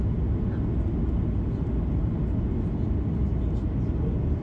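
Steady cabin noise of a Boeing 737 MAX 8 in flight on its landing approach: airflow and its CFM LEAP-1B jet engines running, a loud even rumble heard from a window seat.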